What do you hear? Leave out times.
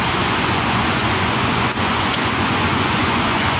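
Steady rushing roar of the Kpatawee waterfall, an even wash of falling water that holds at one level throughout.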